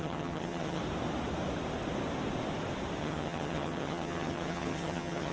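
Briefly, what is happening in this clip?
Flood-swollen river rushing through rapids.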